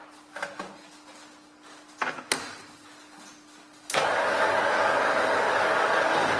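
A few sharp clicks and knocks from the lathe's quick-change tool post being set, then about halfway through the metal lathe is switched on. It starts abruptly and runs with a loud, steady noise as the three-jaw chuck spins.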